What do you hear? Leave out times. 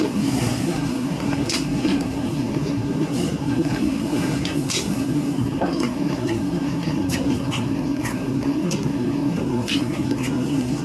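Close-up crunching bites and chewing of cucumber spears, with scattered sharp crunches over a steady low hum.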